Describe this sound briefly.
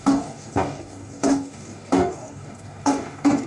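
Pani puri shells frying in hot oil in a steel kadai.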